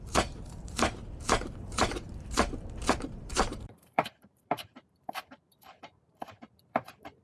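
Chef's knife slicing green onion into fine strips on a plastic cutting board: steady strikes about two a second. After about four seconds the strikes turn lighter and irregular.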